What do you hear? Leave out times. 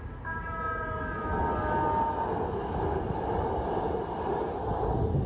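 San Diego Trolley light-rail train passing a level crossing: its horn sounds, its pitch dropping a little as the train goes by.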